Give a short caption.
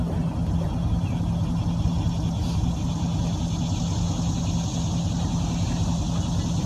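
A motor vehicle engine running steadily, an even low hum with one constant tone.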